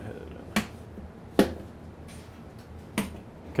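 Four sharp clicks from switches on a furnace control panel, roughly evenly spaced, pressed to simulate a clogged air filter and raise the duct static pressure. Under them is the steady low hum of the furnace blower running.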